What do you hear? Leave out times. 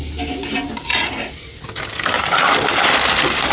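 Plastic bags and paper packaging rustling and crinkling as they are handled and pushed aside.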